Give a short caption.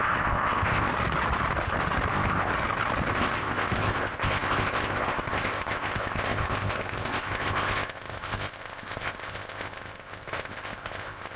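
A steady rush of wind and road noise from a car driving at speed.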